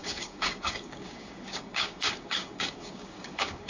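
A deck of tarot cards being shuffled by hand, overhand: a string of soft, irregular flicks and slaps of card against card, with a few sharper ones about halfway through and near the end.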